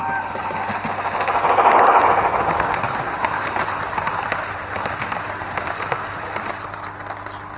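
Garden-scale model train running past at close range: wheels rumbling and clicking on the rails, loudest about one and a half seconds in as the locomotive passes, then fading as the coaches roll by. A held, horn-like note trails off in the first half-second.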